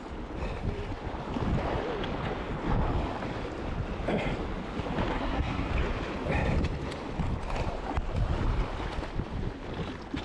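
Wind buffeting the microphone over small waves washing and splashing against shoreline rocks, with a few sharper splashes.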